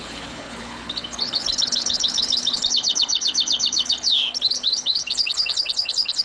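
Caged goldfinch mule (goldfinch × canary hybrid) singing: a long, rapid run of high repeated notes, a falling sweep partway through, then a second trilled phrase that stops abruptly. A faint low hum of traffic sits underneath at the start.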